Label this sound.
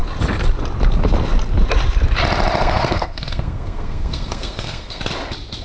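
airsoft gun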